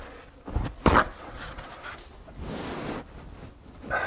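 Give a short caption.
Paper towels rustling and being smoothed out by hand on a concrete floor.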